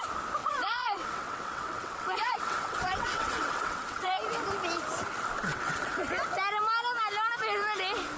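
Waves washing and water splashing around swimmers in the sea, with boys' high-pitched calls and shouts breaking in several times, the longest burst about seven seconds in.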